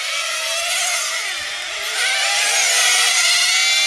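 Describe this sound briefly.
Several 1/10-scale nitro touring cars racing, their small two-stroke glow engines whining at high revs. The pitches overlap and keep rising and falling as the cars accelerate down the straights and lift off for the corners.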